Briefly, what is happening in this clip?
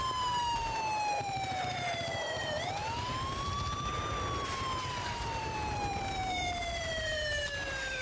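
Emergency alarm siren.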